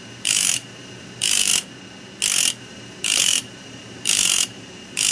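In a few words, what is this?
grinding disc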